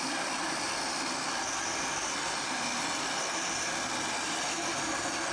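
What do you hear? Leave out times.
CNC round-knife fabric cutting machine running, its tool head travelling over the table and cutting cloth.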